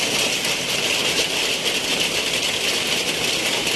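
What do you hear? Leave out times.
Heavy rain falling in a steady downpour, an even hiss with no let-up.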